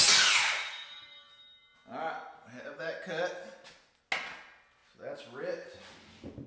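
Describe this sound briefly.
A DeWalt 20V Max cordless circular saw rips a long cut through grooved plywood.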